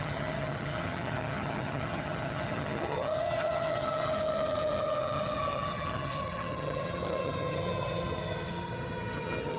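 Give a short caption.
Fire engine's diesel running as it pulls out and drives off.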